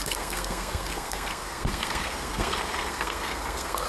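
Soft knocks from a backyard trampoline as people move and bounce on it, with one louder dull thud about two seconds in.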